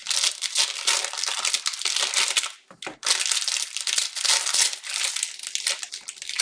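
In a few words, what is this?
card pack wrapper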